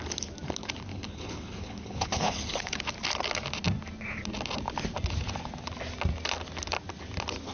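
French bulldog tussling with a large plush toy on carpet: irregular scuffling and rustling with many sharp clicks, busiest in the middle.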